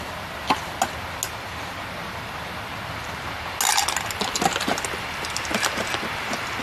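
A handful of food dropped into a stainless steel dog bowl about three and a half seconds in, with a brief metallic clatter. It is followed by scattered small clinks and crunches as a dog eats from the bowl. Three sharp clicks come a second or two in.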